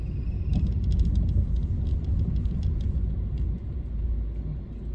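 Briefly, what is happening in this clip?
Car driving along a road: a steady low rumble of engine and tyre noise, broken by a couple of short sharp knocks.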